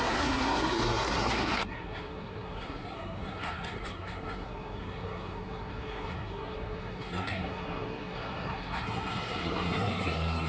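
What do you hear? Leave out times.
Concrete mixer truck's engine running steadily under scraping and knocking of concrete being placed and raked.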